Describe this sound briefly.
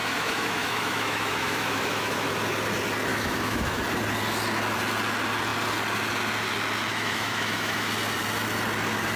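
Engine of a loaded Ford Canadian Military Pattern log truck running steadily under load, a loud continuous drone with road and chassis noise.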